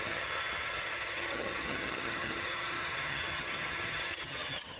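Electric hand mixer running steadily with a high whine, its beaters whipping cream in a plastic bowl as it thickens into whipped cream. The motor cuts off about four seconds in.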